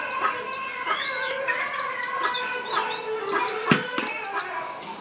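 Chickens calling, with many quick high chirps several times a second, and a single sharp knock about four seconds in.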